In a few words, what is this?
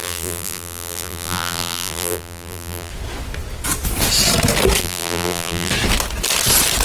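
plastic bag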